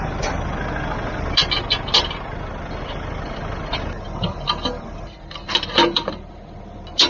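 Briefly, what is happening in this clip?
Farm tractor engine running steadily at idle.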